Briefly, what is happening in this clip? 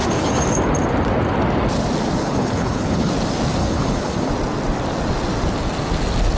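Steady rain in a pine forest.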